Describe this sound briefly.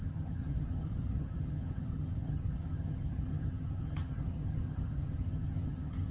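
A Balinese cat licking a chihuahua's head and fur.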